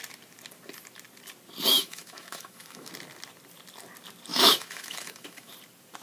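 Foil and paper wrapper of a burrito crinkling as it is handled and bitten into, with two loud rustles about one and a half and four seconds in and a softer one near the end. Quiet chewing between.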